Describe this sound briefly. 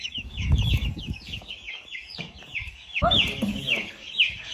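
A crowd of young chicks peeping nonstop, many short, high cheeps overlapping. Low thumps and rustles break in now and then.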